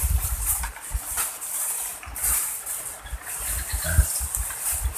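Wind buffeting the microphone in uneven low rumbling gusts, with light crinkling and rustling from a plastic bag being handled.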